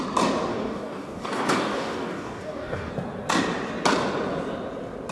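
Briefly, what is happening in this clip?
Tennis ball struck by rackets and bouncing on an indoor court.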